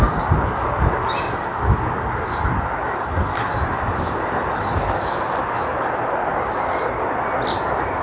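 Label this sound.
bird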